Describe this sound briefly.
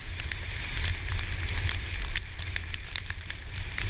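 Rain striking a GoPro Hero4's housing in a dense crackle of small drop impacts, over a hiss and a low rumble from the moving Yamaha T-Max 530 scooter on the wet road.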